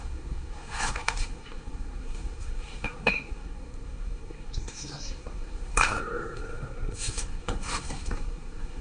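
Scattered knocks of a kitchen knife and daikon strips on a wooden cutting board. Two short ringing clinks of an enamel bowl come in the second half.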